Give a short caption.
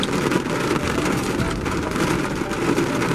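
Steady rain falling on the roof and windows of a car, heard from inside the cabin as an even hiss.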